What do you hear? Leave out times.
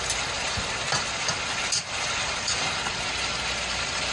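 Turkey neck pieces sizzling as they sear in a pot, with sharp clicks and scrapes at irregular intervals from a slotted metal spatula stirring and turning them against the pot.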